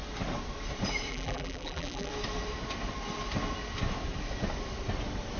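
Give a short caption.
Electric passenger train pulling away over the station pointwork.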